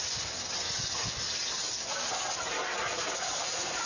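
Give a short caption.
Garden hose spray nozzle hissing steadily as a jet of water rinses degreaser off a garden tractor's engine, a little louder in the first moment.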